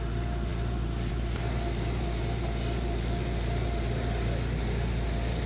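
Diesel engine of an ACE mobile crane running steadily close by: a deep, even rumble with a faint steady tone above it.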